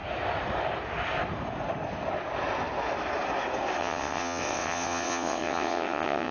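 Jet engine of a CAC Sabre fighter in a display flypast: a steady, loud rushing roar, with a high whine rising in pitch near the end as it comes past.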